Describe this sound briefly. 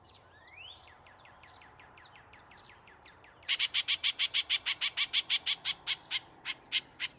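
Small birds chirping, with a few rising whistled notes.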